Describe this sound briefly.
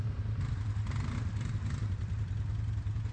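All-terrain vehicle (quad bike) engine running steadily, heard close up from the machine the camera rides on, with no rise or fall in revs.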